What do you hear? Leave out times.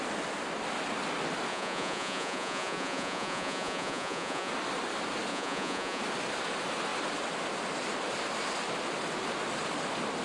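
Steady rushing of wind and sea surf at the shoreline, an even noise with no single events in it.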